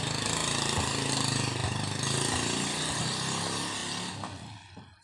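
A small engine running steadily and loud, fading away over the last second.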